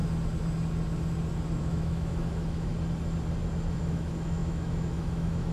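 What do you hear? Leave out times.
Cat 3126B inline-six diesel of a Stewart & Stevenson M1078A1 LMTV military truck, pulling steadily at cruising speed: a loud, even low drone with road noise.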